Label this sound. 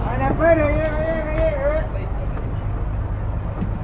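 bus engine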